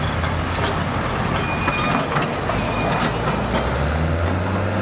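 Detroit Diesel engine of a Link-Belt crane drill running steadily, its pitch rising slightly about four seconds in, with scattered metallic clanks and knocks from the rig.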